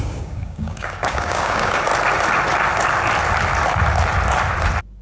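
Audience applauding, starting about a second in and cutting off suddenly near the end.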